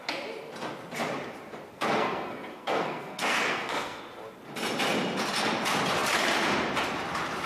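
Barred steel cell doors being moved by a remote lever-operated mechanism: a string of heavy metal clanks and rattles, a longer rumbling run in the middle, and the loudest clang near the end, all echoing in the cellhouse.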